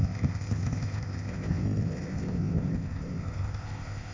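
Several zero-turn riding mower engines running together as the mowers drive, a steady low engine hum with some rise and fall in pitch partway through.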